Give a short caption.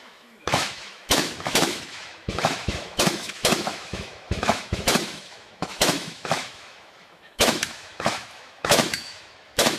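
Rifle fired again and again in quick succession.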